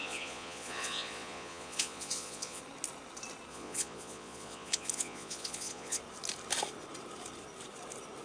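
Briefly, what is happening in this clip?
Dried red chillies being snapped and broken by hand over a steel plate, with papery shallot and garlic skins rustling: faint, irregular crisp snaps and crackles over a soft steady hiss.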